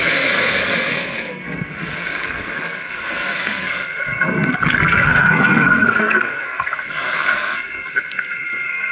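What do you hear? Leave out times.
Scuba regulator breathing heard underwater: short hissing inhalations through the regulator alternate with four longer bursts of exhaled bubbles that rumble and gurgle. A faint steady high whine runs underneath.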